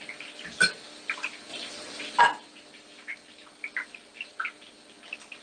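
Batter-coated banana blossom deep-frying in a pan of hot oil, with scattered crackles and spits. About two seconds in, a plate is set down on the worktop with a sharp knock, the loudest sound.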